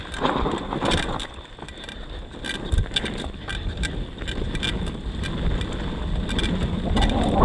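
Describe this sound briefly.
YT Tues downhill mountain bike rolling fast down a gravel and dirt trail: tyres crunching over the surface, with frequent rattles and knocks from the bike, and wind on the microphone.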